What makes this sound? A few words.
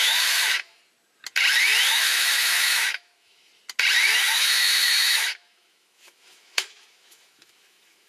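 chainsaw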